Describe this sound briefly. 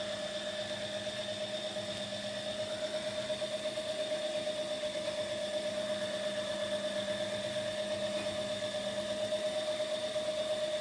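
Small Lego electric motor running steadily, turning the egg turntable through its gears: a constant whine with a steady hum underneath.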